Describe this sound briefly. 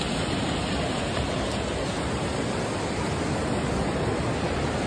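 Steady, even rushing of sea surf breaking on the shore.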